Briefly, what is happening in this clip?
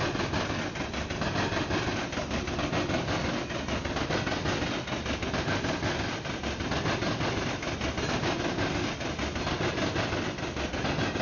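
Loaded coal hopper cars of a freight train rolling past, steady wheel-on-rail noise with a fast run of sharp clacks from the steel wheels passing over the track.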